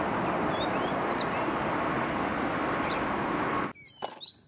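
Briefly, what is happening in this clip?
Twin-engine jet airliner taking off.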